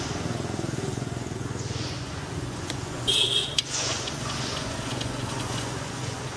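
Steady low rumble of motorbike engines running close by on the street. A short high-pitched tone sounds about three seconds in, and a few light metallic ticks come from spokes being threaded through a bicycle rim.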